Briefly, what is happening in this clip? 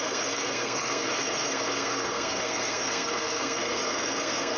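A benchtop drill press runs steadily while its twist bit drills through a galvanized steel bed-support bracket, with a steady motor hum under the cutting noise.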